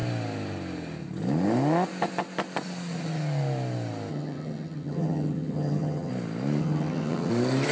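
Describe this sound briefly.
Mitsubishi Lancer Evolution IX's turbocharged four-cylinder being revved again and again, each rev rising and falling in pitch.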